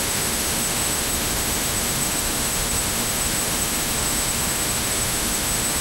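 Steady, even hiss with a thin high-pitched whine over it, and one small click shortly after the start.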